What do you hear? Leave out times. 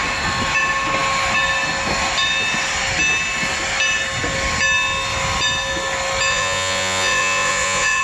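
Norfolk & Western 4-8-0 steam locomotive No. 475 standing still and hissing steam.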